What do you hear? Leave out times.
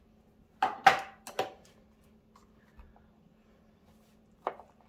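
Irregular clatter of kitchenware.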